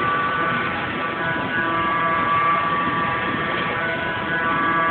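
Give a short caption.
Electric hair clippers running with a steady buzz as they shave hair down to the scalp.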